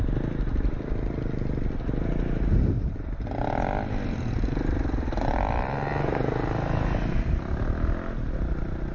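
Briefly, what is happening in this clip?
Honda CB500X's parallel-twin engine running while the motorcycle is ridden off-road, with some clatter.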